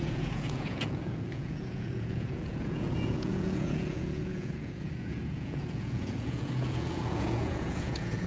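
Road traffic: the steady rumble of vehicle engines and tyres as vehicles pass along the road. It drops away suddenly near the end.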